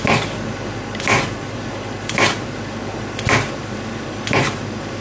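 Kitchen knife chopping through folded fresh pasta dough and tapping the stone countertop, five sharp knocks about a second apart.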